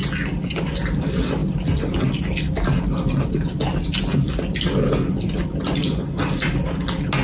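Pho rice noodles being slurped and eaten from ceramic bowls: faint, irregular wet slurps and mouth smacks, with light clicks of utensils on the bowls.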